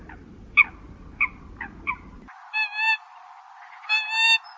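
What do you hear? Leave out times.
Eurasian coots calling.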